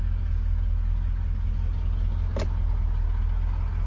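1973 Corvette's L82 350 V8 idling, a steady low rumble heard from inside the cabin, with one sharp click about two and a half seconds in.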